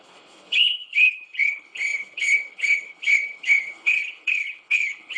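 Totocuic bird-call whistle blown in a quick run of about a dozen short whistled notes, starting about a second in. Each note is a fast downward swoop that settles onto a steady high tone, at about two and a half notes a second, imitating the call of a bird that sings at night.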